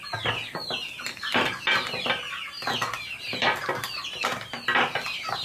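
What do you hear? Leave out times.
Chickens calling throughout: many short, high peeps that fall in pitch, repeated quickly one after another. Scattered clicks and knocks come from makeup items being handled on a table.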